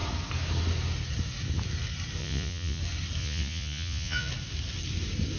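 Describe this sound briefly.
Steak sizzling faintly on a grate over a campfire, over a steady low rumble, with a couple of light clicks.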